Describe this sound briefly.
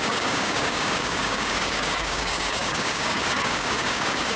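Heavy rain falling on a patio.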